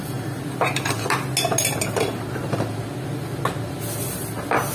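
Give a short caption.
A metal spoon clinking against a ceramic bowl and glass jars in sharp, irregular taps, over a low steady hum.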